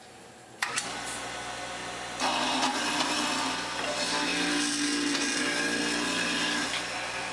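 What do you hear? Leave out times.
Electric cutters of Norwalk-type juicers (Norwalk 290 and WHF Model 800) grating whole carrots fed down the feed tube.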